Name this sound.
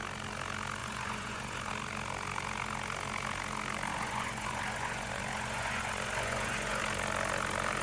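spraying drone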